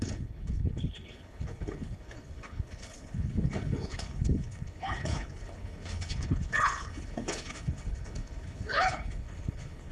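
Children's voices calling out during a game: a few short, high shouts about four and a half, six and a half and eight and a half seconds in, over an uneven low rumble.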